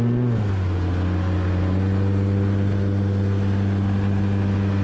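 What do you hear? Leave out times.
Arctic Cat 1100 turbo snowmobile's three-cylinder four-stroke engine running steadily at high speed through an MBRP exhaust, heard from the rider's seat.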